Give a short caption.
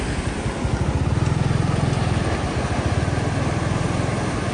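An engine running.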